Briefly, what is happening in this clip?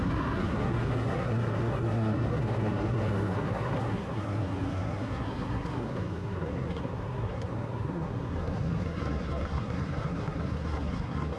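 Diesel engines of classic AEC lorries running.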